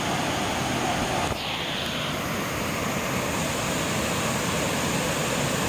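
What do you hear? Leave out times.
Water pouring over a stepped concrete reservoir weir, a steady loud rush of falling water.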